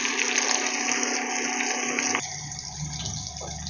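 Fish roe and liver frying in oil in a steel pan, a steady sizzle that cuts off abruptly about two and a half seconds in, leaving quieter room noise.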